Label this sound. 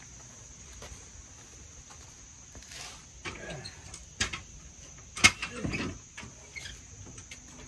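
clicks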